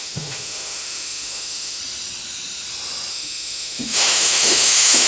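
Hand-pump pressure sprayer misting liquid onto a sanded body-filler patch: a soft, steady hiss, then a much louder hiss lasting about a second and a half near the end.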